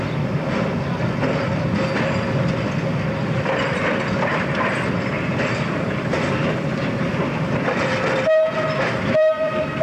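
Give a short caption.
Electric interurban train running with a steady rumble and hum, sounding short horn toots.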